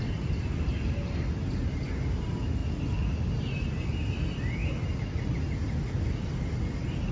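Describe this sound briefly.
Recorded forest birdsong played through the tunnel's soundscape speakers: scattered chirps and short rising and falling calls over a steady low rumble.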